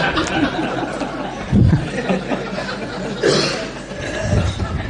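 Listeners chuckling and laughing softly, with a brief louder laugh just under two seconds in.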